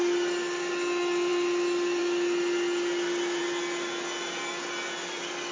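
Electric roller vacuum running steadily as it is pushed over damp carpet, a constant motor hum over a rushing noise.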